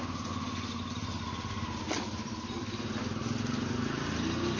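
A small engine idling steadily, rising a little in pitch near the end, with one sharp knock about two seconds in.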